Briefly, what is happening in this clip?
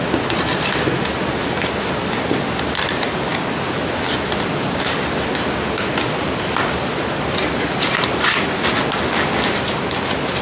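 Tissue foil paper crinkling and creasing under the fingers as it is folded, as scattered faint crackles and clicks over a quiet hiss.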